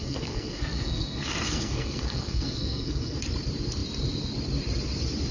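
Steady high-pitched insect chirring, over low rumbling wind and handling noise on the microphone, with a brief swish about a second in.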